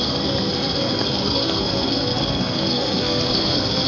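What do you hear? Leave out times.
Crickets chirping in a steady, continuous chorus over a low, even drone.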